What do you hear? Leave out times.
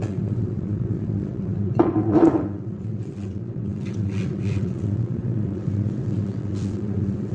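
Handling noises as eucalyptus stems are worked into a tall vase on a stone counter.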